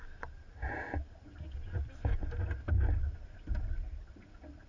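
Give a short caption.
Thumps and knocks of feet moving over an aluminium boat's floor, over a low wind rumble on the microphone.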